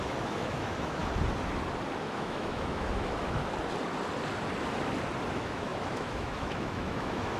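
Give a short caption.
Sea surf washing and breaking over a rocky shore, rising and falling with a few louder surges, with wind buffeting the microphone.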